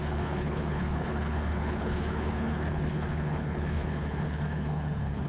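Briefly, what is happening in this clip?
Can-Am Outlander ATV engine running steadily under way, its pitch shifting up and down a few times, over a steady rush of noise.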